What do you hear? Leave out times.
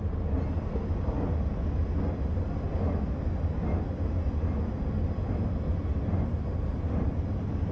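Steady rumbling noise of a railway station, with train sounds.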